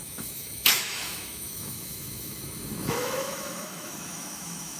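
A handheld gas torch runs with a steady hiss, its flame burning a wooden hammer handle. There is a single sharp pop about a second in, and the flame noise swells again near three seconds with a brief rising whistle.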